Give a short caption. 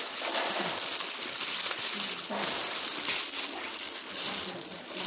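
Plastic bag rustling and crinkling as it is handled, a continuous crackly hiss.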